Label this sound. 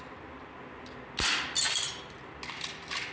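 toy gun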